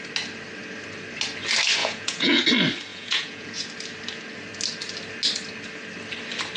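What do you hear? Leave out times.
Small plastic stock-pot tubs being opened and squeezed out: scattered clicks, crinkles and snaps of plastic and foil.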